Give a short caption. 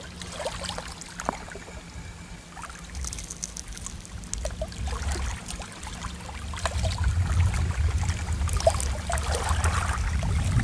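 Water lapping and splashing at the edge of a lake.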